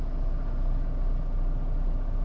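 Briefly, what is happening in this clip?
Steady low rumble of an idling diesel truck engine, heard from inside the cab.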